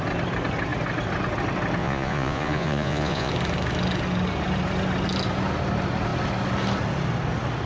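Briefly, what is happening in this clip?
Diesel locomotive engine running with a steady low rumble as the light engine moves slowly along the track.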